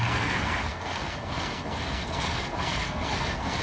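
InterCity 125 high-speed train passing at speed: the rush of the Class 43 diesel power car at the start, then the Mark 3 coaches going by with a rapid, even clatter of wheels, about four beats a second, over a steady low rumble.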